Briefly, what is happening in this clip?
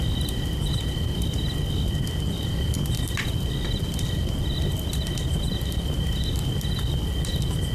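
Campfire crackling with scattered sharp pops over a low rumble, with crickets chirping steadily in a pulsing trill throughout.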